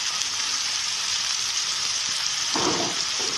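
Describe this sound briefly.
Small fish frying in hot mustard oil in a kadhai: a steady sizzle with a few brief clicks from the pan.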